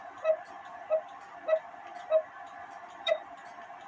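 Mechanical clock ticking: a clear, even tick about every two-thirds of a second, five in all, with a slightly longer gap before the last.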